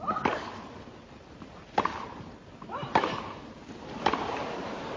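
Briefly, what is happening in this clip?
Tennis rally on a grass court.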